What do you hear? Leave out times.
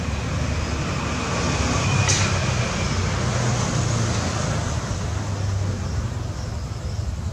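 Electric potter's wheel motor running with a low, steady rumble and a faint hiss as the wheel turns.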